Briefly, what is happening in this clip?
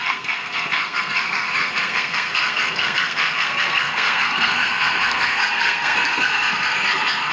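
Model trains running on the layout.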